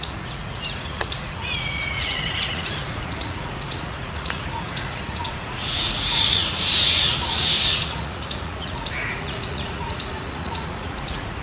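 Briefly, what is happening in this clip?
Birds calling in the trees.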